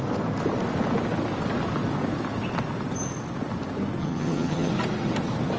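Steady outdoor street background noise: a low hiss of distant traffic and wind.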